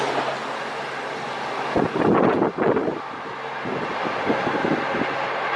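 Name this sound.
passenger train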